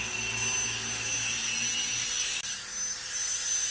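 Steady machine hum with a thin high whine over it; the low part of the hum fades about two seconds in.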